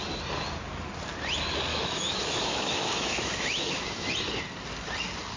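Losi Lasernut RC truck's brushless electric motor whining up in short rising bursts as the throttle is blipped again and again. A louder rush of noise comes about two and a half seconds in.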